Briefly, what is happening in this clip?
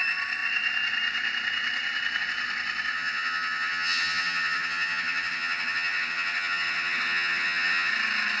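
Factory LokSound Select sound decoder in an Atlas N scale EMD GP30, playing through the tiny speaker in the fuel tank: the diesel engine and turbo throttle up while drive hold keeps the model standing still.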